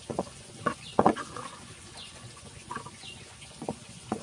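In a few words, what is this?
cooking pan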